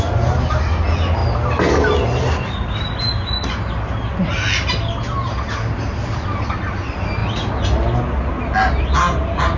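Farmyard waterfowl, geese or ducks, honking and calling a few times, with a cluster of short calls near the end.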